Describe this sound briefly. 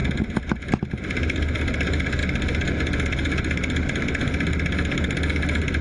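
Boat's inboard engine and turning propeller heard underwater: a steady, loud drone with a strong low hum and a stack of even, steady tones, broken by brief dips now and then.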